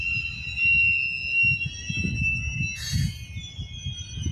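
Loaded ballast hopper cars of a slow freight train rolling past with a steady high-pitched metal-on-metal squeal from their steel wheels. Several shrill tones sound together and shift in pitch about three seconds in. Under them is a low, uneven rumble and clatter of the trucks on the rails, with a brief sharp noise near three seconds.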